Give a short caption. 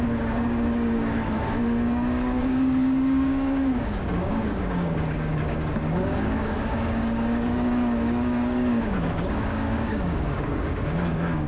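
Rally car engine heard from inside the cabin, at full effort on a stage: the revs climb and drop again and again as the driver works through the gears and slows for corners.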